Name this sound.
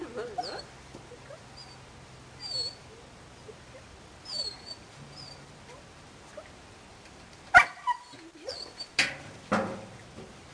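dog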